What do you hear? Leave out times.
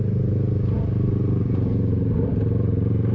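Motorcycle engine running at a steady speed while riding, its pitch holding level throughout.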